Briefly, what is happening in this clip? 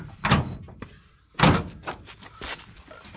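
Removable sheet-steel front end of a Citroën AX being pushed and knocked into place against the car's body: a string of sharp metallic clunks and rattles.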